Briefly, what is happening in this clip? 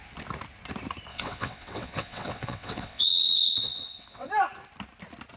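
Many footsteps of a group of trainees scuffing and slapping on concrete stairs as they climb in lunging strides.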